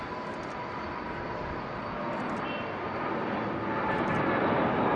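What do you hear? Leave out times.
Boeing 777's twin jet engines at takeoff thrust through the takeoff roll and liftoff.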